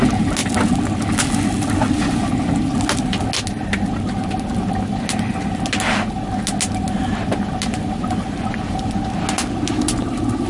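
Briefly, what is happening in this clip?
Hands kneading sticky bread dough in a bowl, with soft slaps and sharp clicks.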